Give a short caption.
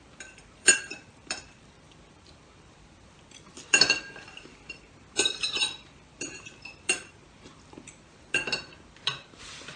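Metal fork and spoon clinking and scraping against a dinner plate in irregular bursts of sharp, ringing clinks, with quieter pauses between them.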